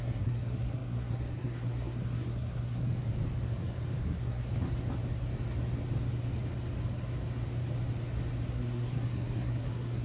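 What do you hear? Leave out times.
Steady rumble of a moving passenger train heard from inside the carriage, with a constant low hum under it.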